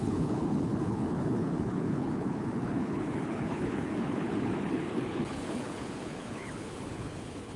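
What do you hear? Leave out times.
Ocean surf breaking on a sandy beach: a continuous wash of waves.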